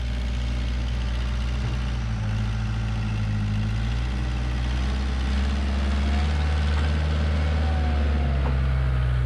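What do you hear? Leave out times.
Case 580K backhoe loader's diesel engine running steadily while the loader pushes snow.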